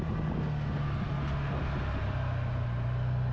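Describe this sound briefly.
Can-Am Maverick side-by-side's engine running under way.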